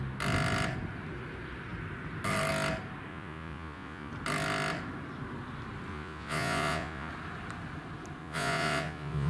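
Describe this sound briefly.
Soviet-type (SSSR) level-crossing warning buzzer.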